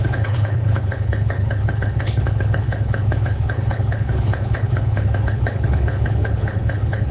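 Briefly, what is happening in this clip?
Yamaha RX-King's stock single-cylinder two-stroke engine running steadily at idle through an aftermarket 'cebong' CB31 silencer, with a fast, even exhaust pulse.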